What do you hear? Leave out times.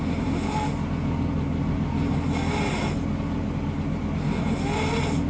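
Snoring.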